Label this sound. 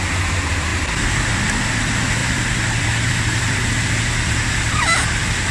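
machine hum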